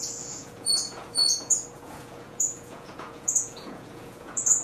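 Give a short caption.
A mixed aviary flock of small estrildid finches calling.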